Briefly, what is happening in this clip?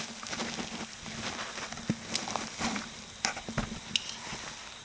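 Soft rustling and scattered light taps and clicks as a cat plays with a foxtail grass stalk among leaves, over a faint steady low hum.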